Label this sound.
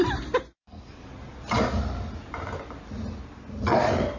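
dog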